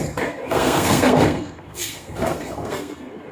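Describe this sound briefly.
Metal parts of a top-load washing machine's brake and gearbox assembly clattering and knocking against the plastic tub as the mounting plate is handled and lowered onto the shaft.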